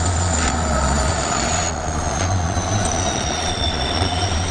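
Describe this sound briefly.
EMD WDP-class diesel locomotive's engine pulling hard up a gradient.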